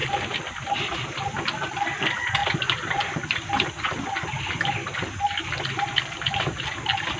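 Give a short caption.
Two piglets eating dry starter feed from a trough: a steady, dense crackle of small clicks from their chewing and crunching.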